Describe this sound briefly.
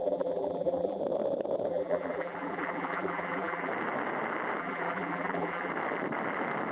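Breaking surf washing around a kayak, mixed with strong wind noise on the microphone.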